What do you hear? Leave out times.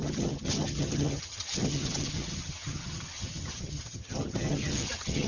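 Mountain bike running fast downhill over a dirt trail covered in dry leaves: loud wind rush on the helmet-camera microphone, mixed with the tyres rolling through the leaves and the bike rattling over bumps.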